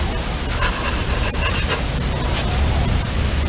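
Marker pen writing on paper: faint scratchy pen strokes, with one short, sharper stroke about two seconds in.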